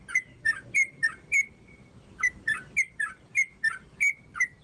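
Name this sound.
bulbul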